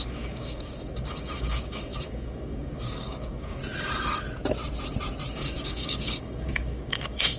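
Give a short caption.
Felt-tip marker scribbling on a paper sheet, fast back-and-forth colouring strokes in runs, with a few sharp knocks in between.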